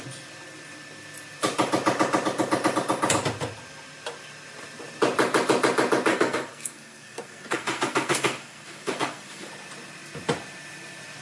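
A power tool rattling in three bursts of rapid strokes, about eight a second, each lasting one to two seconds, followed by two brief stabs.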